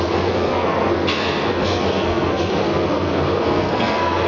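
Forge-shop machinery running with a steady low hum and dense mechanical rumble, around the CNC forging hammer; no hammer blows land.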